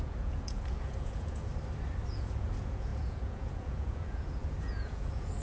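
Outdoor background with a steady low rumble and a few faint, short bird chirps scattered through it.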